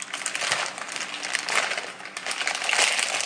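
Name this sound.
plastic bag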